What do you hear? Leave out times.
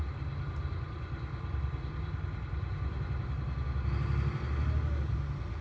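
Inside the cabin of a DAF SB4000 bus with a Jonckheere body under way: steady diesel engine and road rumble.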